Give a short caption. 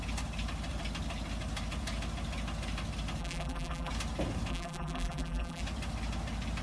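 1982 Chevrolet C70 dump truck's 366 gas V8 running steadily at idle while the steel dump bed is lowered on its single-ram hydraulic hoist.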